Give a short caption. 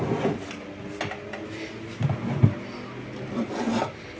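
Clear plastic airtight food canisters with snap-lock lids being handled, with scattered sharp clicks and knocks as lids are opened and containers are set down. Later come two longer rattling stretches as peanuts are poured into a canister from a crinkly plastic snack bag.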